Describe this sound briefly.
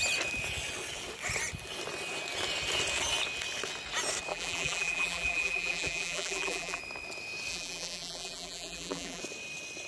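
WPL C24 RC crawler truck driving over dry leaves and twigs: crackling and snapping of debris under its tyres.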